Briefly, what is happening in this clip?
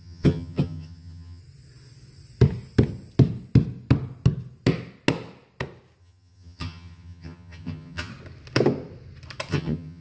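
Wooden stair treads knocked as they are fitted by hand: scattered single knocks.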